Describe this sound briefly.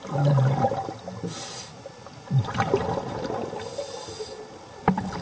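Scuba diver breathing through a regulator underwater: a hiss on each inhale.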